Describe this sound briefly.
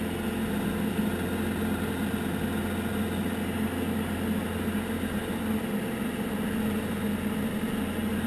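Diamond DA40 single-engine propeller plane heard from inside the cockpit.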